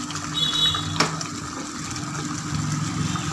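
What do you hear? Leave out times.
Masala gravy simmering and bubbling in a pan, under a low steady hum.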